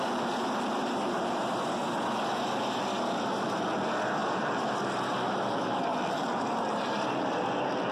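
A pack of NASCAR Truck Series V8 engines accelerating past together on a restart, many engines overlapping in one steady, loud drone.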